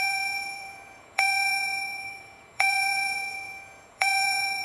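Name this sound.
level crossing bell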